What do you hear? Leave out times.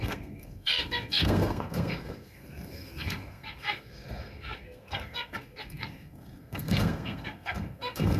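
Zebra finches giving short nasal squeaky calls, mixed with scattered knocks, clicks and wing flutters as the birds move about.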